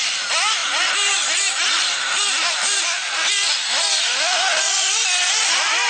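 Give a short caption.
Several 1/8-scale RC off-road buggies racing together, their small high-pitched engines revving up and falling off in overlapping, rising and falling whines as they accelerate and brake around the track.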